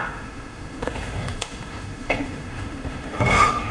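Clam meat roast frying in oil in an aluminium pot, a steady sizzle, while a metal slotted turner stirs it, clicking and scraping against the pot several times with a louder scrape about three and a half seconds in.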